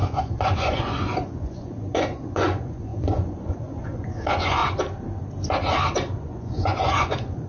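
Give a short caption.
Kitchen knife slicing raw chicken breast into strips on a wooden cutting board.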